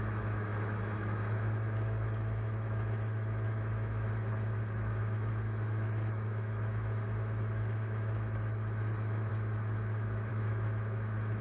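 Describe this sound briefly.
Small drone's electric motors and propellers humming, picked up by its onboard camera.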